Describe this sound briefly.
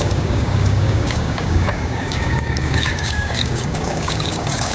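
Water pouring from a plastic gallon jug over a freshly cleaned fish held in the hand, trickling and splashing as the fish is rinsed, with small clicks and a steady low rumble underneath.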